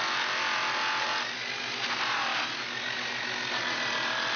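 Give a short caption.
Handheld electric polisher running steadily, its pad working the aluminum trim of a semi truck's grille.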